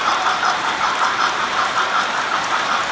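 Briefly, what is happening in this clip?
O-gauge model trains running around the layout's track, wheels clicking rapidly and rhythmically over the rail joints with a steady rolling rumble.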